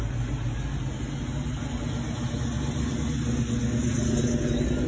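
Classic cars' engines rumbling low and steady as they drive slowly past one after another, growing a little louder near the end.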